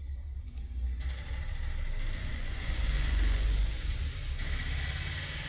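Low rumble with a hiss that swells to a peak around the middle and then fades.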